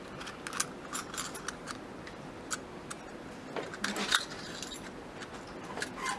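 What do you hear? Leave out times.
Small gold-coloured metal parts of a Buddhist altar lantern clinking and scraping as they are handled and fitted together.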